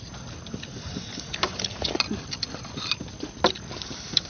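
Metal spoons clinking and scraping against plates, a scattering of short, light clicks a few times a second.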